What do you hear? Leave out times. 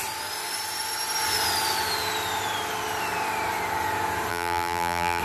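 Power tool running with a steady hum.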